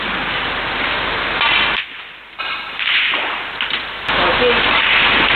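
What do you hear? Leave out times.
Snooker balls clicking on the table.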